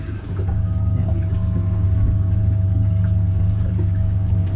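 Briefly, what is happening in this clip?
A motor on the fishing boat humming steadily, with water lapping and trickling around the hull.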